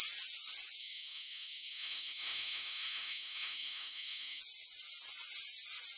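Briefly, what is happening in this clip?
Snake hissing.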